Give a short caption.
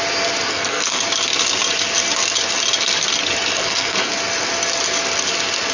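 Vacuum cleaner running steadily with a constant motor whine, its metal wand sucking up a mix of confetti, glitter and small debris from a carpet. Scattered ticks and rattles come from bits being pulled up the tube.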